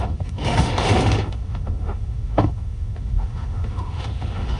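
A steady low hum with a few faint rustles and taps from a paper poster being handled and held up.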